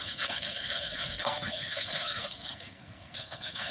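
Wire whisk beating flour into a wet cake-batter mix in a bowl: quick, faint scratchy strokes, with a brief pause about three seconds in.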